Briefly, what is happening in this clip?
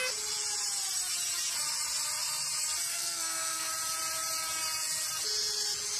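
High-speed rotary tool with a small burr grinding an engraved line pattern into a metal disc: a steady high whine whose pitch sags a few times as the bit bears into the metal.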